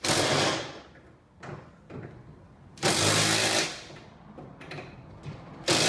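Cordless drill-driver run in three short bursts about three seconds apart, driving in the bolts that fix a roller door opener motor to its bracket.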